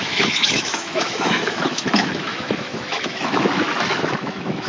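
Wind buffeting the microphone and water sloshing around a small fishing boat, with scattered light knocks and clatter.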